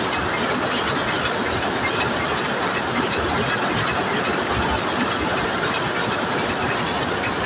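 Jacquard power loom weaving, a steady, dense mechanical clatter with fine rapid ticks and no let-up.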